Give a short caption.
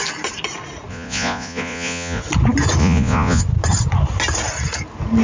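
A fork and a spoon scraping and clinking on stainless steel plates as two people eat noodles, in a steady run of short clicks and scrapes.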